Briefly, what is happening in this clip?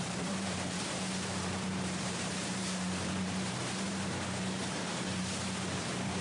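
Speedboat under way at speed: the engine's steady low drone under a constant rush of wind and water spray on the microphone.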